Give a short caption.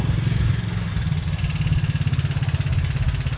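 Small utility vehicle's engine running as it drives slowly past close by.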